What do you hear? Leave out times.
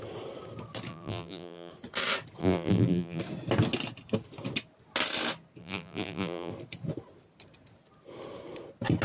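Metal brackets, springs and plastic parts of a laser-printer fuser unit clicking, clinking and rattling as they are taken apart by hand, in irregular sharp clicks.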